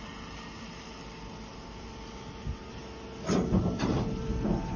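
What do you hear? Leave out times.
Horizontal hydraulic hay baler's motor and pump humming steadily.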